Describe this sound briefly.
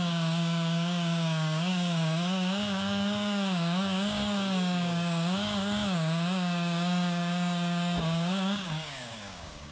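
Chainsaw running at high revs while cutting a pine log, its pitch dipping each time it takes load.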